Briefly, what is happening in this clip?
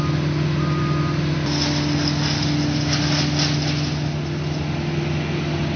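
A large engine running at a steady speed.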